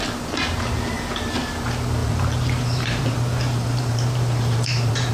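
Eating sounds from a fried-chicken meal: scattered light clicks and taps of chewing and of food handled at plates, with one sharper click near the end. A low steady hum comes in about two seconds in.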